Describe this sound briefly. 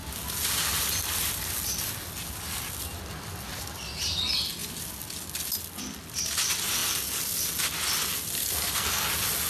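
Dry, gritty sand blocks crumbling as rubber-gloved hands crush them, with loose grit pouring and rustling, crackling with small ticks.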